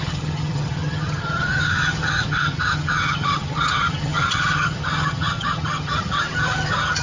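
A chicken calling in a run of short, evenly repeated clucks starting about one and a half seconds in, ending with a longer drawn-out note near the end, over a steady low hum.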